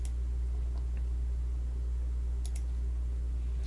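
Computer mouse clicks: a quick double click at the start and another about two and a half seconds later, with a few fainter single clicks. Under them runs a steady low hum.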